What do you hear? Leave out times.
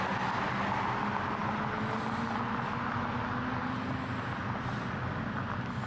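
Cars accelerating hard as they leave a street car meet, engines revving up and dropping in pitch again and again through gear changes.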